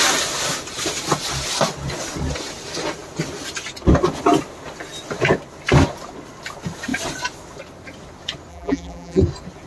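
A wild boar moving about and snuffling, with scattered irregular knocks and rustling. Four sharper knocks stand out, one near the middle, another soon after, and two towards the end.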